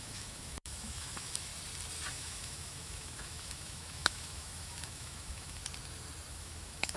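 Chicken wings sizzling on a grill, a steady hiss with a few sharp clicks, the loudest about halfway through. The sound breaks off for an instant about half a second in.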